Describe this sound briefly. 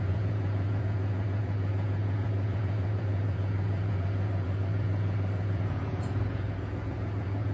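Kubota L3560 tractor's diesel engine running steadily.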